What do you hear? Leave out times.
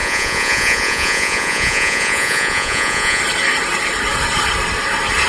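Bulleid West Country class steam locomotive No. 34007 standing, with a steady hiss of escaping steam.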